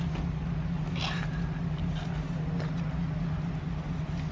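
Steady low hum of a motor vehicle engine idling, even and unchanging throughout.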